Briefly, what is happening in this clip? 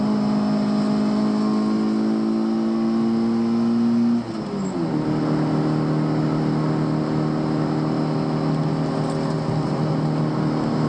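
Onboard sound of a Fiat Cinquecento 900's four-cylinder engine pulling hard at steady high revs, pitch held nearly flat for long stretches.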